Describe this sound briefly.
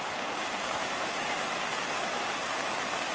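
Steady rush of floodwater pouring over a lake's overflow spillway, the full lake spilling over.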